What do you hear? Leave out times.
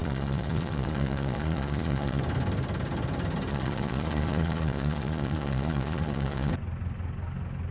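Sightseeing boat's engine running steadily with a low hum, heard on board.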